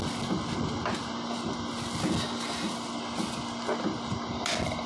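Hand primer plunger on a Duramax fuel filter head being pumped with the inlet blocked by a finger, giving soft irregular pumping sounds and a sharp click near the end. It makes a weird noise that marks the primer as faulty, which the owner takes for worn O-rings inside the primer button.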